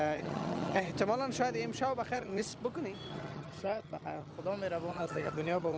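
Men talking, with street traffic running underneath. A brief high squeak sounds about three seconds in.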